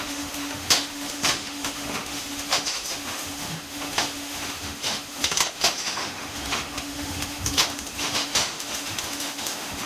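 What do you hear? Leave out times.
Skipjack tuna being landed by pole and line: fish slap onto the deck and flap in irregular rapid patters, with many sharp knocks all through. Under them run the steady hum of the boat's engine and the hiss of water spray.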